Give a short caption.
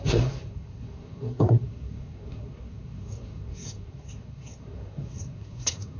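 Hands handling a metal tactical pen and its case.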